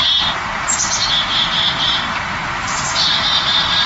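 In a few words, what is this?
songbird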